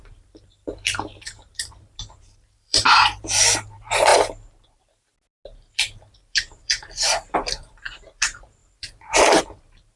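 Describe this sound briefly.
Close-miked chewing and mouth noises of someone eating rice and fish curry by hand.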